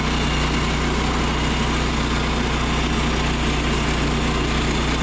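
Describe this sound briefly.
Woodland Mills portable bandsaw sawmill running steadily under power, its freshly replaced band blade cutting a one-inch board from a log. The new blade is cutting straight, curing the wavy cuts of the old one.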